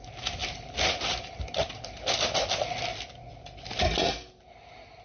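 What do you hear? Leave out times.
A kitchen knife slicing kimbap rolls: irregular runs of crackly cutting clicks and taps as the blade goes through the seaweed-wrapped rolls and meets the board.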